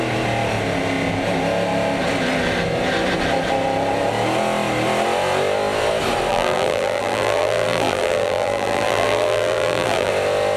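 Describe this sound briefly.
An LMP3 prototype's Nissan V8 racing engine heard from inside the cockpit at racing speed. It climbs through the gears, its pitch rising and dropping back at each upshift.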